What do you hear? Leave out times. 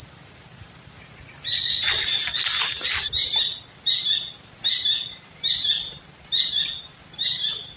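Steady high-pitched drone of insects.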